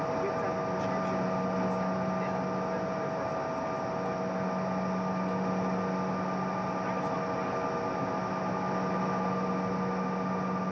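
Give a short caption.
Steady cabin noise of a Bombardier CRJ900 taxiing, its two rear-mounted GE CF34 turbofans at idle, heard from inside the cabin: an even rush with a low hum and a couple of higher whining tones held at a fixed pitch.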